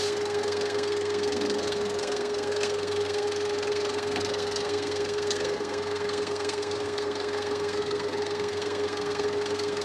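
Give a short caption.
35 mm cinema film projector: a few sharp clicks and clunks.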